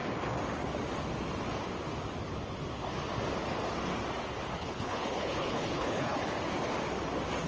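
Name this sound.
ocean waves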